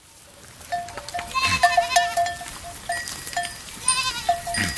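Goat bleating twice, a wavering call about one and a half seconds in and again near the end, over a run of short, repeated high notes.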